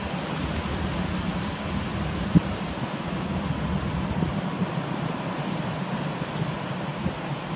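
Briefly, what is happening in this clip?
Honeybees humming at the entrance of a nucleus hive: a steady buzzing drone over a soft hiss.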